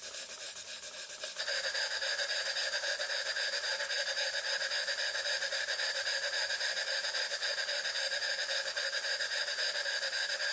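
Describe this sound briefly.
A Jensen 20G model steam engine running steadily on steam from a copper boiler: a fast, breathy exhaust chuff with steam hiss.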